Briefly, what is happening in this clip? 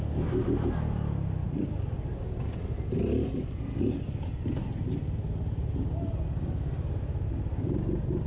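Honda Biz motorcycle's single-cylinder engine while riding. A steady low rumble with some clatter comes first.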